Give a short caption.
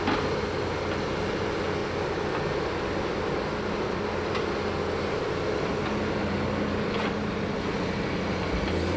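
Tigercat 234 knuckleboom log loader's diesel engine running steadily under work.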